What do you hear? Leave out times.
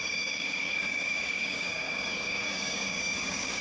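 Dassault Rafale's twin Snecma M88 turbofan engines at taxi power: a steady, high-pitched jet whine over a rushing hiss.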